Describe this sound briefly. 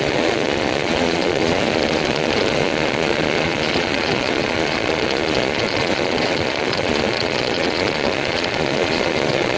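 Steady wind and road noise on a motorcycle-mounted camera at riding speed, with the motorcycle's engine running underneath.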